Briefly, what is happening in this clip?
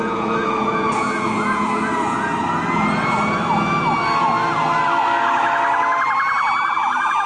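Sirens of several passing fire engines and emergency vehicles sounding together.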